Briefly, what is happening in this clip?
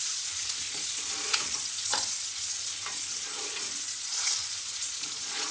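Whole pomfret shallow-frying in oil in a pan with a steady sizzle.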